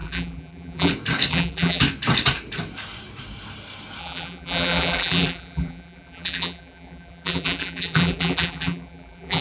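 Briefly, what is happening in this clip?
Arcade fight stick being played hard: bursts of rapid clicking and clattering from the buttons and the Crown 303 joystick lever, with short pauses between flurries.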